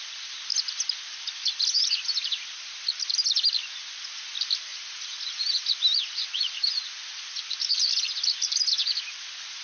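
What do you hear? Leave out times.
Greater short-toed lark singing.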